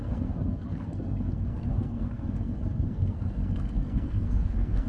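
A low, steady engine rumble with wind buffeting the microphone.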